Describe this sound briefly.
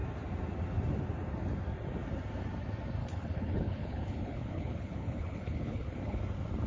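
NJ Transit Bombardier ALP-45DP dual-mode locomotive running on its diesel engine as it moves past at low speed with its single-level coaches: a steady engine hum under continuous wheel and rail noise.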